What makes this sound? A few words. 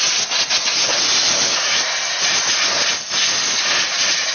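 spray gun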